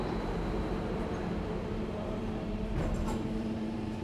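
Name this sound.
elevator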